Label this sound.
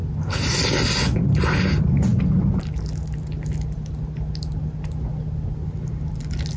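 cat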